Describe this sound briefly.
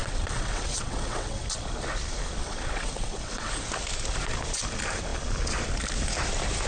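Steady low wind rumble on the microphone, with scattered sharp clicks and light crunches through it.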